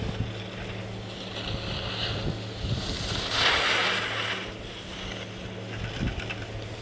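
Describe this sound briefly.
Skis sliding and scraping over snow as skiers come down the slope.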